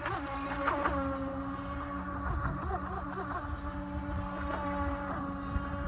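Radio-controlled scale truck driving: a steady motor and gear whine that swoops up and down in pitch several times as the throttle is worked, most in the first second or so.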